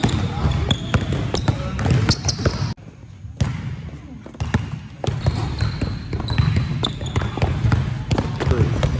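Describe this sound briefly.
Basketball dribbled hard and fast on a plastic tile court floor, a quick, steady run of bounces, with people's voices in the background.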